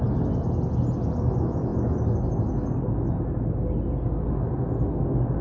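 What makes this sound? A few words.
jet airliner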